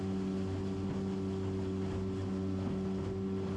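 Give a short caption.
Motorboat engine running at a steady high speed, holding one pitch, with water rushing and splashing against the aluminium hull as the boat crosses choppy waves.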